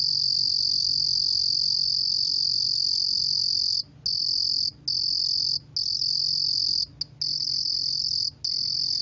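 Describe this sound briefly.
A Rurugom cricket (루루곰귀뚜라미) singing at 28 °C.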